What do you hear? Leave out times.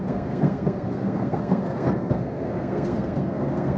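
Steam-hauled train running steadily along the line, heard from close behind the locomotive's tender. There is a constant rumble and low hum, with wheels clicking over rail joints at scattered intervals.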